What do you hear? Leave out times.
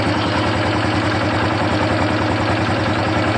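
Quad bike (ATV) engine idling steadily with an even, rapid pulse.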